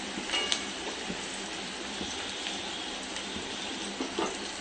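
Sliced onions sizzling steadily in hot oil in a metal kadai while being fried toward golden brown, with a couple of short scrapes of a wooden spatula against the pan, about half a second in and again near the end.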